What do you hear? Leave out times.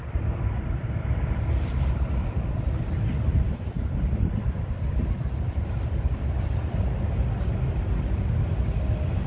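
Distant freight train rumbling steadily as its string of freight cars rolls along the grade, mixed with wind buffeting the microphone.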